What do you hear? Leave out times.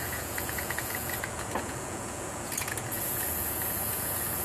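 Aerosol spray-paint cans hissing in bursts.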